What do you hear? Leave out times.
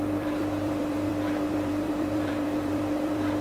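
Steady low electrical hum.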